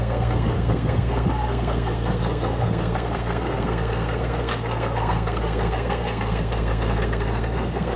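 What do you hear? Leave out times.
Large RC Caterpillar hydraulic excavator running, a steady low drone of its motor and hydraulic pump with a thin high whine above it, and scattered short clicks of stones as the arm works.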